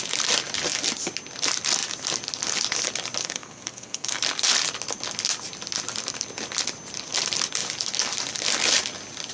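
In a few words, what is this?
plastic packaging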